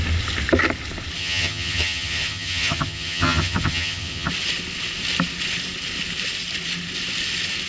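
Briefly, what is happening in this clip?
Water rushing and splashing along a sailboat's hull as it sails, with wind noise on the microphone.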